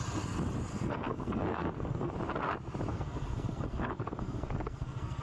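Heavy wind buffeting on the microphone of a phone carried on a moving motorcycle with no windshield, a dense low rumble that flutters throughout, over the hiss of the rushing air.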